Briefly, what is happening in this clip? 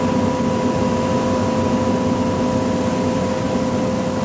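Steady drone of an aircraft in flight, with a constant whine over a low rumble, easing slowly.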